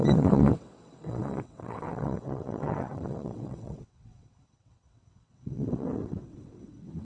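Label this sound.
wind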